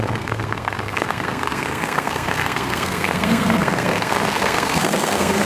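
Steady heavy rain falling on a wet asphalt road, a dense hiss of countless drops.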